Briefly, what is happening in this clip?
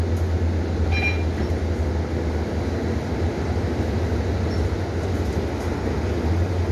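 Steady low engine hum and road noise heard from inside a moving city bus.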